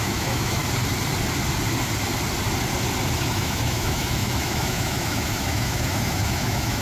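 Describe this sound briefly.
Small stream waterfall, a few metres high, falling over a rock ledge into a shallow pool: a steady rush and splash of water.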